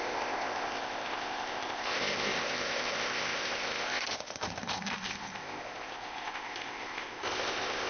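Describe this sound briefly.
Car engine idling, broken by about five bursts of loud cracking and snapping as plastic toys are crushed under a car tyre.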